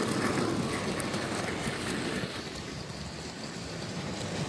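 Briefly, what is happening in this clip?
Model railway freight train of open wagons, led by a Heljan LMS Beyer Garratt, rolling past on a curve.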